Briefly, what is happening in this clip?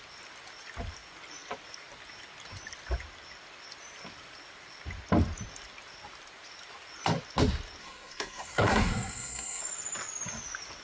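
Knocks and thumps of a woven split-bamboo panel being handled and set down on a bamboo floor: a few light knocks.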